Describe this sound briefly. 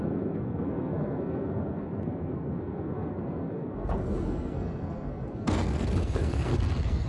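A steady rumbling noise.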